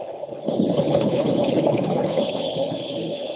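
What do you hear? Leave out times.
Scuba regulator breathing underwater.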